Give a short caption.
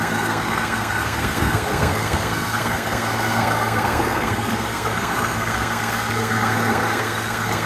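A Massey Ferguson 135 tractor's Perkins diesel engine runs steadily as the tractor drives along a road.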